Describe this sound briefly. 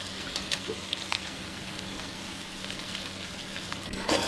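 Beef shank and its reduced gravy sizzling in a nonstick frying pan, the sizzle slowly dying down.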